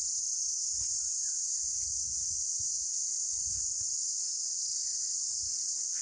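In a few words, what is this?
insects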